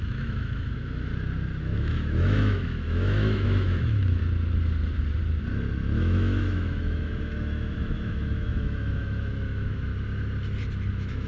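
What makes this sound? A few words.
ATV engine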